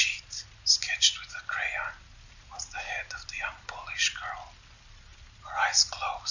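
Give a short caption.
A person whispering, talking on in short breathy phrases with sharp hissing sibilants, over a steady low background rumble.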